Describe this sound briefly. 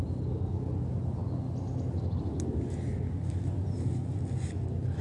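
Wind buffeting an outdoor microphone as a steady low rumble.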